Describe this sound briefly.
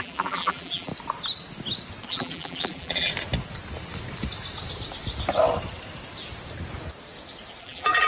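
Knife chopping rapidly on a wooden cutting board, in quick runs of sharp taps that stop and start, with birds chirping faintly in the pauses.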